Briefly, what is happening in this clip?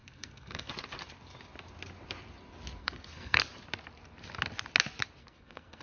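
Plastic packaging crinkling and rustling in short, scattered bouts, with small clicks between them.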